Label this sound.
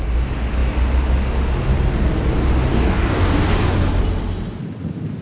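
ocean waves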